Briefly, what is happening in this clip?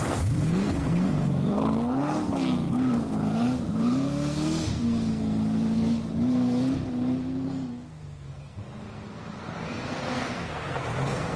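V8 Holden Commodore rally car at full throttle on a gravel stage, the engine note climbing and dropping again and again through the gears, with the tyres sliding on loose gravel. Several separate passes.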